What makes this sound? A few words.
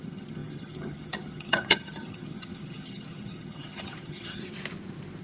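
pot lid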